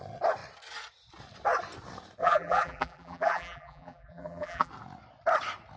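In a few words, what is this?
dog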